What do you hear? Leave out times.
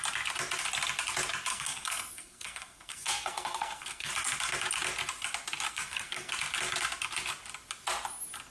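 Fast, continuous typing on a Keychron K4 wireless mechanical keyboard with Gateron Brown switches: a dense clatter of keystrokes, broken by a few short pauses.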